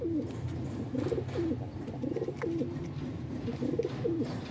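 Male Faqeer Gul domestic pigeon cooing to its mate: a string of short, repeated coos, about one a second.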